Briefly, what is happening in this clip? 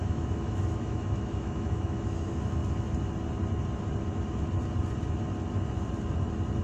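Steady low rumble and hum inside a vehicle cab, with a few faint steady tones over it.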